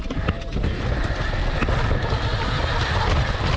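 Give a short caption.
Dirt bike ridden over roots and leaf litter: a steady low rumble of wind and tyres, broken by many short rattling knocks from the bike bouncing over rough ground.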